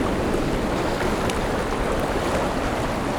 三貂角, New Taipei City - Sound of the waves
On the coast, Sound of the waves
Zoom H6 MS mic+ Rode NT4
Gongliao District, New Taipei City, Taiwan, 21 July 2014